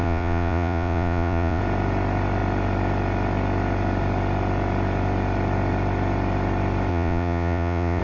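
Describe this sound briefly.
DeWalt 6-gallon pancake air compressor's electric motor and pump running steadily while filling the tank from low pressure, on its way up toward its 165 psi cut-off.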